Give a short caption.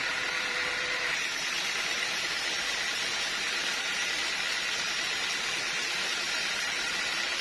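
Band sawmill machinery running steadily, not cutting, with a few dull knocks as a log is rolled into place on the carriage.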